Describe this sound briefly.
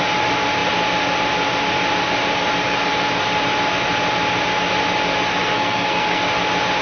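Miller Dynasty 350 TIG arc on stainless steel sanitary tubing: a steady hiss with a constant high whine. It is run at a set current without pulsing, so there is no rhythm in it.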